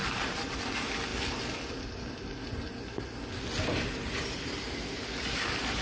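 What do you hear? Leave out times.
Chicken breasts sizzling faintly in hot oil in a nonstick skillet.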